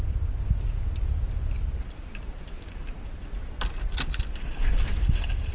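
Light clicking and rattling of fishing tackle and gear being handled in a jon boat, busiest in a cluster about three and a half to five seconds in, over a steady low rumble.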